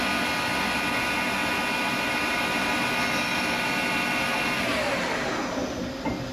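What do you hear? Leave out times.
Doosan Puma 500 CNC lathe running with a steady machine hum.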